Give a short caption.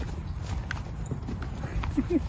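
A horse trotting on grass, its hoofbeats faint and irregular.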